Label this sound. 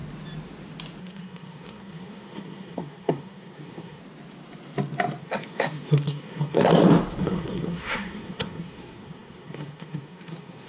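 cordless drill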